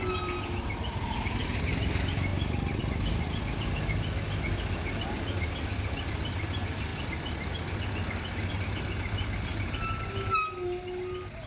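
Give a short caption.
Escorts Hydra 14 crane's diesel engine running steadily as the crane maneuvers.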